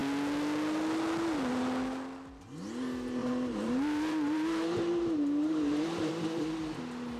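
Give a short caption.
Tuned Porsche 992 Turbo S twin-turbo flat-six accelerating hard, its note climbing through the revs and dropping at each upshift, with several quick whooshing pass-bys.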